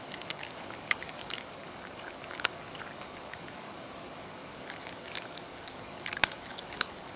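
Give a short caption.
Ragdoll cat eating from a stainless steel bowl: irregular runs of crunching and chewing, with a few short pauses.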